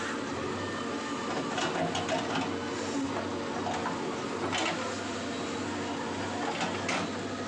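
JCB backhoe loader's diesel engine running steadily while digging, with sharp clanks of the bucket and stones: a cluster about one and a half seconds in, another about four and a half seconds in and one more near the end.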